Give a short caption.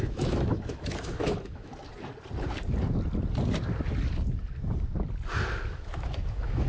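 Wind buffeting the microphone on an open boat, with repeated knocks and clatter on the wooden deck as a freshly gaffed yellowfin tuna is brought aboard.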